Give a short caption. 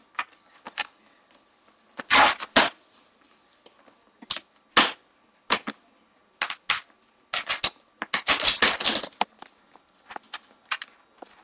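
Wire dog crate rattling and banging as a springer spaniel thrashes about with its blanket inside it: irregular sharp knocks.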